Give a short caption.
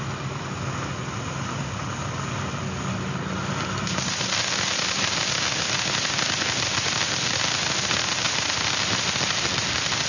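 Black Cat Close Encounters fountain firework spraying sparks: a continuous loud hiss with crackling.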